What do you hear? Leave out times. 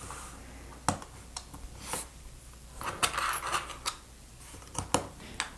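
Plastic Lego plates and bricks clicking and clattering as they are handled and pressed together onto a small model, in irregular sharp clicks bunched into a few flurries.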